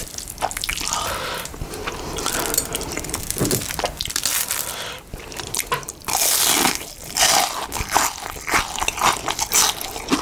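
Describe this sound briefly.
Close-miked eating sounds: repeated crunchy bites into a breaded fried shrimp.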